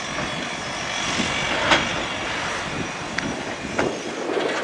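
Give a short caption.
CAT 336 excavator's diesel engine running steadily under load as it swings its demolition grapple, with a few sharp metallic clanks.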